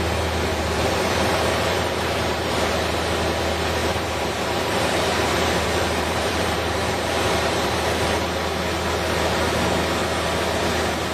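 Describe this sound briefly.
Saab 340's twin General Electric CT7 turboprops and propellers droning steadily, heard from inside the cockpit on approach: a strong low hum with several steady tones over it.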